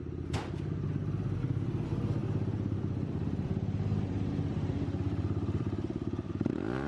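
Pit bike engine idling steadily as it warms up, with one sharp click about half a second in. Near the end the throttle is blipped once, and the engine note rises and falls back.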